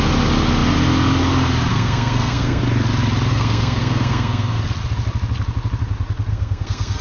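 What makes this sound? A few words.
ATV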